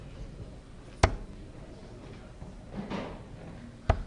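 Two steel-tip darts striking a Nodor Supamatch bristle dartboard, one sharp thud about a second in and another about three seconds later.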